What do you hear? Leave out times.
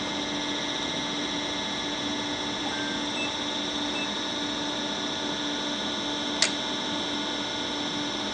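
IBM PS/2 Model 50 computer running with a steady hum and whine.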